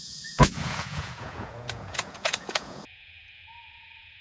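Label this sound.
rifle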